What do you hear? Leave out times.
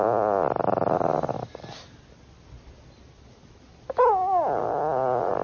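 Pug vocalizing in long drawn-out moans.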